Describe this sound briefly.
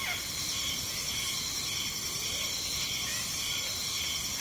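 Tropical forest ambience.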